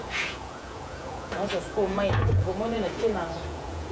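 A metal pot lid set down onto an aluminium cooking pot, a single knock about two and a half seconds in, over a voice with gliding pitch.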